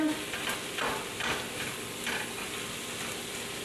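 Pinto beans and spices sizzling in a frying pan while a wooden spoon stirs them, knocking and scraping against the pan a few times in the first couple of seconds.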